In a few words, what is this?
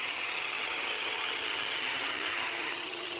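race car engine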